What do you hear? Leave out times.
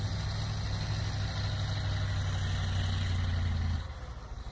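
Heavy truck's diesel engine running hard as the truck ploughs through deep snow.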